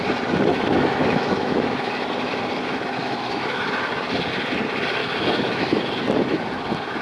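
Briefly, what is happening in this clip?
A steam-hauled train of carriages behind an A4 Pacific locomotive running away into the distance, its rumble and rail noise fading steadily.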